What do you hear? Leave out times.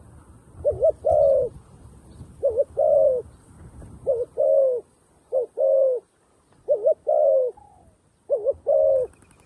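Spotted dove cooing over and over.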